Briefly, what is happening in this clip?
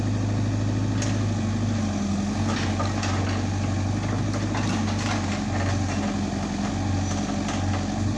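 Caterpillar 422F backhoe loader's diesel engine running steadily while the backhoe digs, its pitch dipping briefly now and then as the arm works. Occasional short knocks from the bucket and linkage.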